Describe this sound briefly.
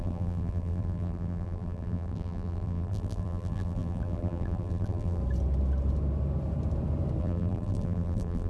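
Car cabin noise in city traffic: a steady low rumble of road and engine.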